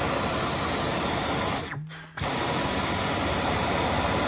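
Dyson V12 cordless stick vacuum running with its laser head fitted: a steady rush of air with a thin high whine. About two seconds in it is switched off, the whine falling away as the motor spins down, then it comes back on half a second later.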